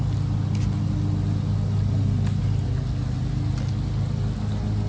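Propane burner running steadily under a cast-iron Dutch oven of bowfin frying in oil: a low, even rumble with a frying hiss over it and a few light clicks.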